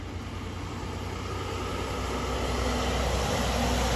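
Coal truck approaching, its diesel engine and tyres making a low rumble that grows steadily louder as it comes closer.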